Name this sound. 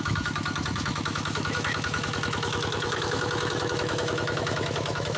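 walking tractor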